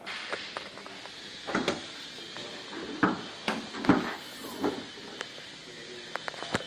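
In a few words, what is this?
car hood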